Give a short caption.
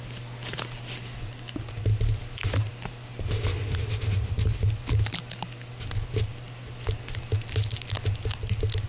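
Adhesive tape stuck on and peeled off a foam-covered microphone at close range: irregular sticky crackles and sharp peeling clicks.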